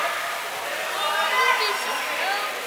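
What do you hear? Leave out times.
Gym sounds at a basketball game: spectators' chatter and voices, with a basketball bouncing on the hardwood.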